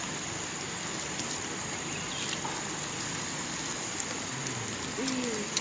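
Wood campfire crackling with scattered sharp snaps over a steady hiss. A couple of short, low, falling calls come about four and a half seconds in.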